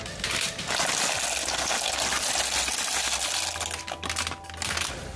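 Dry macaroni poured from a plastic bag into a pot of boiling water, with a rattle of pasta at first and then a steady hiss of the boiling water.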